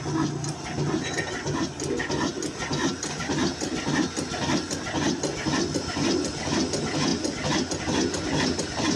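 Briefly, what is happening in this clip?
Old Ruston-pattern single-cylinder horizontal diesel engine running with an even, rhythmic beat and clicking of its valve gear.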